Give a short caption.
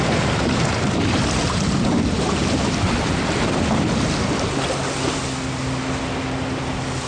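Water splashing and irregular knocks as a small boat is rowed with wooden oars, with waves and wind buffeting the microphone.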